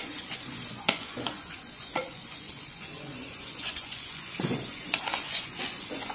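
Fresh coriander leaves and green chillies being handled and dropped into a steel mixer-grinder jar: soft rustling of the leaves with scattered light clicks and taps against the steel, over a faint steady hiss.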